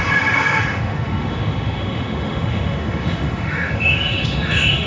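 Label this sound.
car horn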